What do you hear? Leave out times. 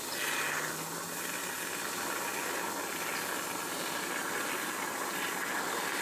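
Aerosol can of expanding spray-foam sealant hissing as it lays a bead of foam around the base of a plastic septic riser, sealing the joint.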